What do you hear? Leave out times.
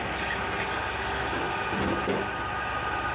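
Screw-type cone log splitter driven by a 7.5 kW low-speed electric motor, running with a steady hum while logs are pushed onto its spinning threaded cone.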